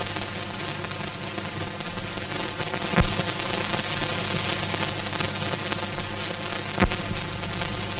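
Steady hiss and crackle of an old film soundtrack with no sound recorded. Two sharp, loud pops come a few seconds apart, about three seconds in and again near the end.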